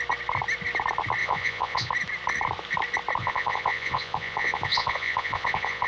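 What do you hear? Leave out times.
Film soundtrack of a dense, rapid pulsing chorus, like many small clicks packed together.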